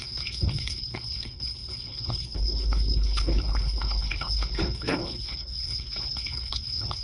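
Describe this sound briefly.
A cat eating warmed canned cat food from a bowl: faint, wet chewing and small clicking mouth sounds throughout, over a steady high whine and low hum.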